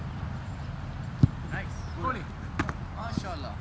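A soccer ball being kicked once on the pitch, a sharp thump about one and a half seconds in, with players' shouts and calls across the field after it.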